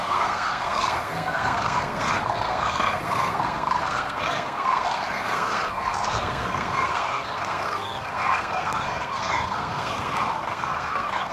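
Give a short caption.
A large flock of demoiselle cranes calling together: a dense, continuous chorus of many overlapping calls.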